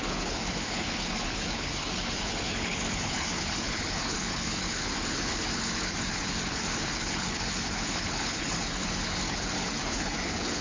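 Engine of a crawler-mounted piling rig running steadily, with no hammer blows.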